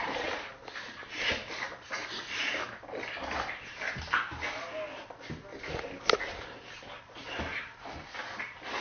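A Boerboel and a French bulldog play-fighting, with irregular dog vocal noises and scuffling, and one sharp click about six seconds in.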